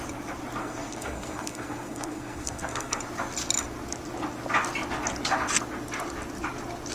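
A dog eating a tidbit of roast chicken: scattered short licking and chewing smacks at irregular times, over a faint steady hum.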